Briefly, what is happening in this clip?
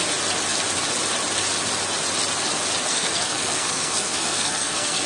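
Steady monsoon rain falling on wet ground and a clay-tile roof, an even unbroken hiss of drops.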